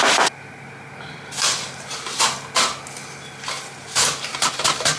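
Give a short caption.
Vegetable roast pushed back and forth across a stainless-steel mandoline slicer.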